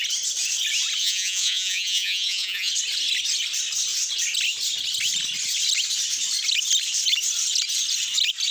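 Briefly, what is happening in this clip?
A flock of budgerigars chattering and warbling in a continuous dense twitter of fast, high chirps.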